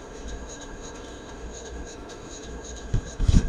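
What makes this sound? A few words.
computer mouse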